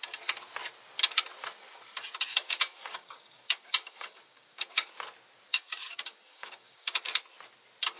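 Ratchet wrench clicking as it backs out the serpentine belt tensioner's mounting bolt, in short runs of clicks about once a second, one run per swing of the handle.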